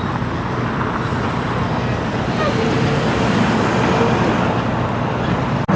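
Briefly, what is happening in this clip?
Semi trucks driving past on a road. A car-carrier rig rolls by, and after an abrupt break a tractor-trailer turns through the intersection and pulls past.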